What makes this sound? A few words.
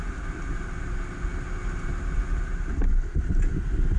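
fire engine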